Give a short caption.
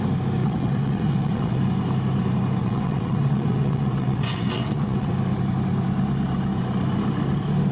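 Off-road vehicle's engine running steadily at low revs while crawling through tall grass, heard from inside the vehicle.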